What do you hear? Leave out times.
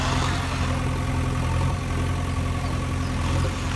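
An engine idling steadily.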